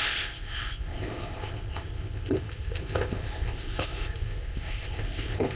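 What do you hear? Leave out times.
Handling noise from the camera moving about under the truck.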